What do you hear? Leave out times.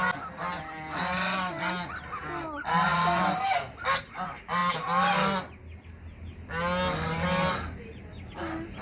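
Domestic geese honking in a string of loud calls, coming in several bouts with short pauses between them.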